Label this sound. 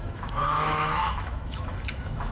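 farm animal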